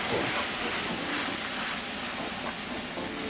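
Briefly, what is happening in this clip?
Garlic and ketchup sauce sizzling steadily in hot oil in a frying pan over a gas burner.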